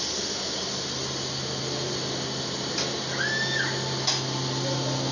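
CNC vertical machining centre running with a steady low hum, with a few light clicks and a brief high-pitched tone a little past the middle.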